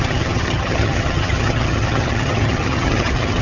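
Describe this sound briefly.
Steady rain falling close by, an even hiss with a constant low rumble underneath and scattered faint drop ticks.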